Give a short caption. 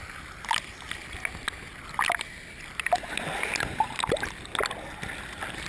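Muffled sloshing and gurgling of shallow sea water around a GoPro in its waterproof housing, held at and just below the surface, with slow swells of water noise.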